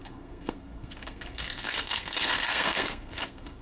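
Crinkling of a foil trading-card pack wrapper as it is handled, a crackly burst lasting about two seconds in the middle.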